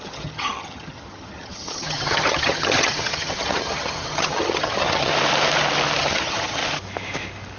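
Dirt being packed and scraped around the base of a wooden fence post: a gritty crunching that starts about two seconds in, with a few sharp knocks near three seconds, and stops shortly before the end.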